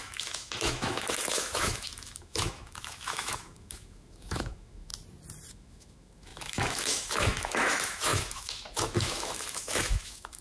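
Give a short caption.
Hands kneading, squeezing and stretching a large ball of fluffy clay-mixed slime, giving irregular squishy crackles and clicks.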